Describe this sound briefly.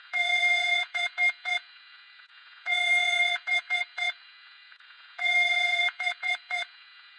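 Computer speaker beeping in a repeating pattern.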